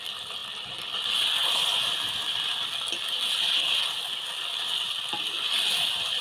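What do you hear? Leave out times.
Chicken curry simmering and sizzling in an earthen clay pot, a steady high hiss.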